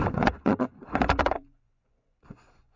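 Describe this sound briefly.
Trail camera being tugged by its strap, rubbing and scraping against its pole right at the microphone.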